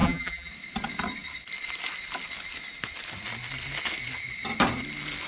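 A wooden cutting board knocks down onto a metal camp table, followed by a few smaller knocks and the rustle of a plastic bag of green peppers being cut open and handled. Underneath, a steady high insect chorus carries on.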